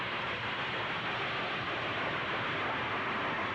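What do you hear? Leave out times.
Steam locomotive working past with a freight train: a steady, rhythmic exhaust beat with steam hiss and the clatter of wheels on the rails.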